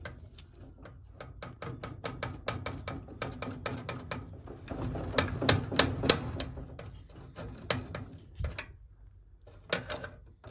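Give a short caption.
Metal pliers clicking and scraping against a microwave's high-voltage capacitor terminal and surrounding sheet-metal as a push-on connector is worked loose.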